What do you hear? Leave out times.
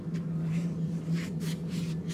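Steady low machine hum, with soft knocks and shuffling from a person stepping and squatting on an exercise mat.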